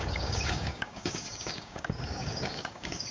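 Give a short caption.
Bald eagles calling during a territorial fight.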